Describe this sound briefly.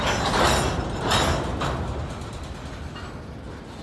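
Freight car couplers and draft gear clanking during switching.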